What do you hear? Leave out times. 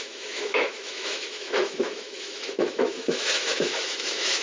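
Scattered clicks and knocks of hand tools on sink drain fittings.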